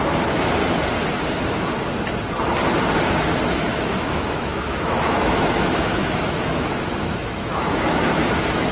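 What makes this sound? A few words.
rowing machine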